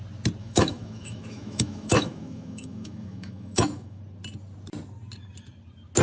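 Sharp metallic clinks and taps of metal tools and parts knocking together, about six at irregular intervals, some in quick pairs, over a faint low steady hum.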